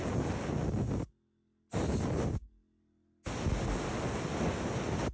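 Handheld air blower blasting sawdust off a sawmill's control box and engine, in three rushing bursts that start and stop abruptly: a long one that cuts off under one and a half seconds in, a short one, then another of about two seconds.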